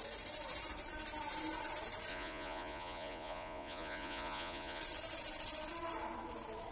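Felt-tip marker scratching across paper in quick back-and-forth strokes as an area is coloured in. There are two long stretches of strokes with a brief pause about three and a half seconds in, then shorter, sparser strokes near the end.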